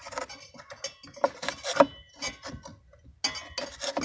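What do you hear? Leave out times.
A hollow ceramic brick and a wooden wedge being shifted and pushed against a stop on a plywood table.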